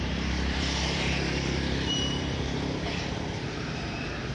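A motorcycle engine passing close by on the street, swelling to its loudest about a second in and then fading, over a steady background of street traffic.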